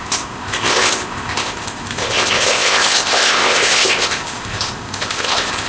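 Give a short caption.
Paper and plastic packaging being handled and shuffled: irregular rustling and crinkling with sharp clicks and taps.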